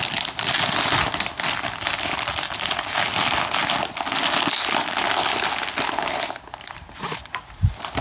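Crinkly rustling of jacket fabric being pulled on and handled close to the microphone, irregular and continuous, easing off briefly near the end.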